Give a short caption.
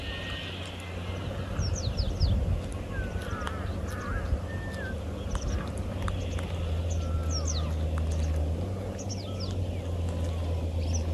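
Small birds chirping and calling on and off, in short sweeping notes, over a low steady hum.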